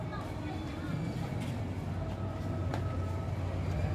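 Busy market ambience: background chatter of shoppers over a steady low engine rumble, with one sharp click about three seconds in.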